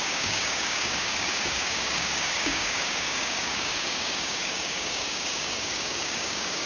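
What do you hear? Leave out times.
Waterfall rushing steadily: an even hiss of falling water that holds without change.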